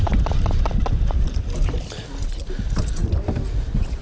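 Handling of a fishing rod and baitcasting reel in a boat: a quick run of knocks and clicks in the first second or so, then one sharp knock near the end, over a low rumble of wind on the microphone.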